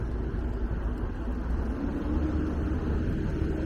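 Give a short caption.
Electric bicycle's motor whining under a steady rumble of wind on the microphone while riding uphill, the whine rising and dipping a little in pitch and dropping out briefly a few times.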